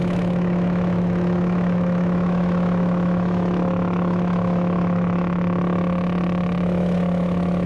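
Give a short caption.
Light helicopter in flight, heard from inside the cockpit: its engine and rotor make a loud, steady drone with a strong low hum.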